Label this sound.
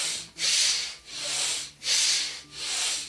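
breathing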